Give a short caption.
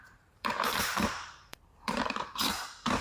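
A series of plastic clacks and clicks from a toy XM1014 Benelli M4 gel blaster shotgun being handled and loaded.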